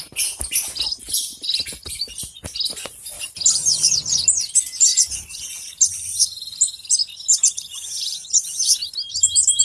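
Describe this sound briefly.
Small aviary finches chirping and twittering together, a dense, continuous run of high, quick chirps with short trilled phrases mixed in.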